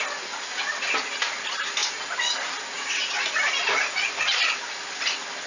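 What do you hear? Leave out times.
Aquarium water sloshing and splashing as hands pull plants and stones out of a partly drained tank, in irregular bursts, with a few sharp clinks of stone against glass.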